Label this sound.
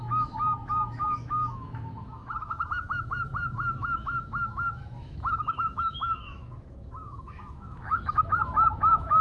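zebra dove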